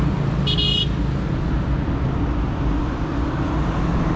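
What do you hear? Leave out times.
Road traffic on a city street: a steady rumble of passing cars and motorbikes.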